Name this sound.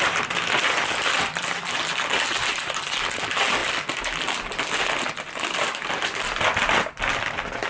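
plastic wrapper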